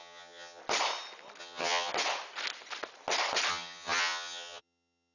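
Handgun shots fired in an irregular string during a practical shooting stage: about seven sharp reports over some three seconds, each trailing off briefly. The sound cuts off abruptly near the end.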